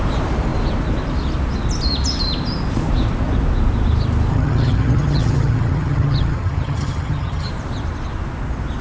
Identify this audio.
Soundscapes > Nature
A recording next to a canal. Wombourne, South Staffordshire. Day time.